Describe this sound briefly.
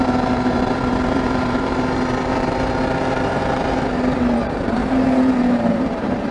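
BMW 325is SpecE30 race car's straight-six engine running hard under load.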